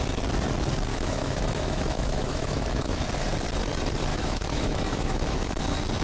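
Modified turbo-diesel long-tail boat engines running flat out at racing speed, a loud steady drone with no letup.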